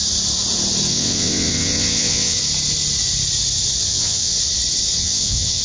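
Cicadas buzzing in the street trees, a loud, steady, high-pitched drone that never lets up. Underneath, a vehicle engine passes, loudest about one and a half seconds in, then fading.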